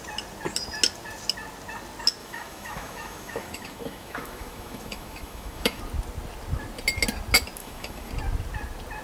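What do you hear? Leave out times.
Domestic fowl calling in short, broken calls, with scattered sharp clicks and knocks throughout.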